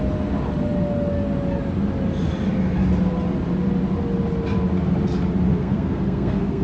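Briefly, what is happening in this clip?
117 series electric train's traction motors whining, the pitch falling slowly as the train slows, over rumbling running noise.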